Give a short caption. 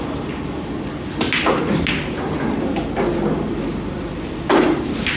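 Billiard balls in a 9-ball game clicking sharply against each other and the cue: several short clicks with a brief ring.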